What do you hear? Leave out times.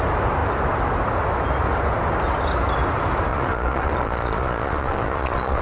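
Steady outdoor background rumble with faint, scattered chirps of small birds calling throughout.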